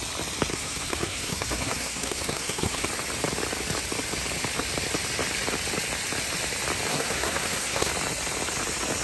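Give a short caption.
Steady rain falling on wet brick paving and shrubs: an even hiss made of many small drop impacts.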